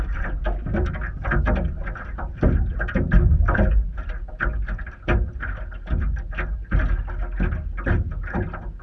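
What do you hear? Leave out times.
Frequent knocks and clatter on a small metal boat's hull and deck as people shift and step about in it, over a low rumble.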